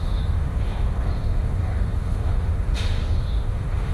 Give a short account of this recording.
Sitting in the park, Construction noise, Birdsong, Insects sound, Aircraft flying through, Binaural recordings